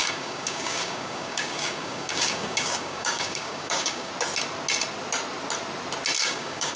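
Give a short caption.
A metal spoon scraping and tapping against a plate, pushing chopped ingredients off it into a plastic mixing bowl.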